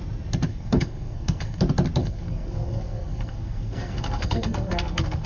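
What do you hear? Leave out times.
Irregular small clicks and taps.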